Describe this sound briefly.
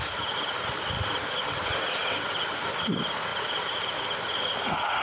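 Insects chirping steadily in the background.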